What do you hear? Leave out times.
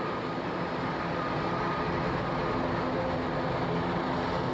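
Aircraft engines running steadily with a sustained whine of several tones, over a constant hiss of heavy rain.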